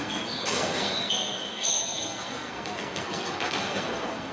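Floorball play on an indoor court: several short, high squeaks of sports shoes on the floor in the first half, with a few sharp clicks of sticks and the plastic ball.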